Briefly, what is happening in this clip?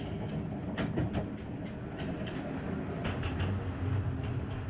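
1909 Budapest-built 0-6-0 well-tank steam locomotive running along narrow-gauge track: a steady low rumble of wheels and running gear, with frequent irregular clicks and knocks from the wheels on the rails.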